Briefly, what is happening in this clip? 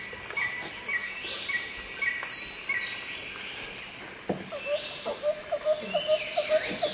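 Birdsong and insect chirping: several birds call with quick falling whistles and repeated short chirps.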